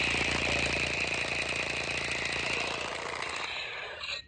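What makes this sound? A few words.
toy gun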